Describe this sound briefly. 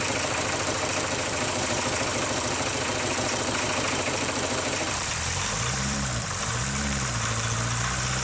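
1977 VW Rabbit four-cylinder diesel engine idling rough on a cold start, running on three cylinders because one injector still has air to bleed out.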